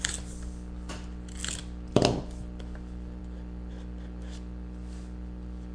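Utility knife slitting the seals on a small cardboard trading-card box: a few short scratchy cuts, the loudest about two seconds in, then faint light crackling as the box is opened.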